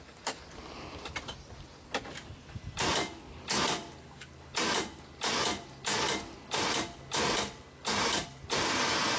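Electric winch on a side-by-side UTV bumped in short paired bursts roughly every half second, paying out cable under the weight of a rooftop tent, then running steadily for about a second and a half near the end.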